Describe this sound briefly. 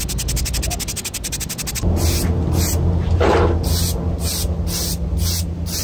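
Aerosol spray-paint can: fast rattling of the mixing ball as the can is shaken.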